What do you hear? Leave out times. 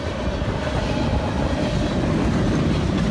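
Freight train cars (boxcars and autorack cars) rolling past close by, their steel wheels clacking over the rail joints in a steady, loud rumble. A thin steady tone runs underneath the clatter.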